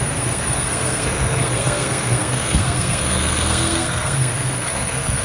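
Steady low mechanical rumble and hum with a thin, constant high-pitched whine above it.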